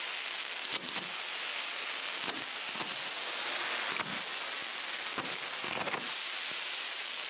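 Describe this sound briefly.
Batteria bolognese ground firework barrage: firecrackers going off in a dense, unbroken rattle.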